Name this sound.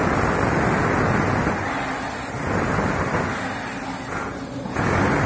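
demolition hammer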